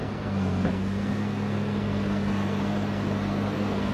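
Komatsu PC300 hydraulic excavator's diesel engine running steadily under load while the machine works its boom and bucket, a constant low drone at one pitch.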